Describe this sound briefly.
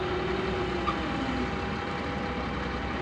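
Crawler excavator's diesel engine running steadily as the machine works.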